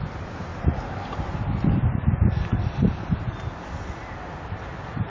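Wind buffeting an outdoor camera microphone: a low, gusty rumble with a few dull bumps, strongest about two to three seconds in.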